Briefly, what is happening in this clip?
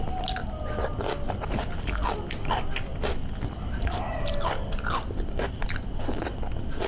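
Close-miked chewing of pav bhaji and soft bread roll eaten by hand: many wet mouth clicks and smacks in quick, irregular succession.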